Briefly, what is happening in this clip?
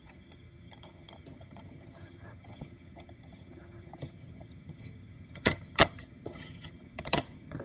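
Plastic toy teeth model and braces chain handled on a plastic tray.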